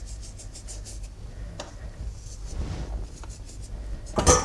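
Salt sprinkled by hand from pinched fingers onto raw meat and sweet potato wedges in a metal roasting pan: faint scattered ticks of falling grains and the rub of fingers. A short louder rustle comes near the end.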